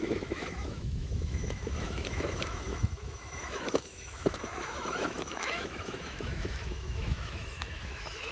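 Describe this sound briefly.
Electric motors and geartrains of 1/10-scale RC crawler trucks whining as they climb over creek-bed rocks, with a few sharp knocks of tyres and rocks along the way.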